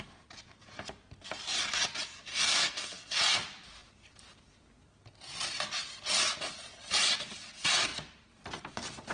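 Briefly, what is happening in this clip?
OTF knife blade scraping and cutting in repeated rasping strokes.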